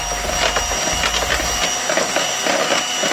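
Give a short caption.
Electric hand mixer running, its twin beaters whisking double cream and icing sugar in a plastic bowl: a steady motor whine with scattered clicks.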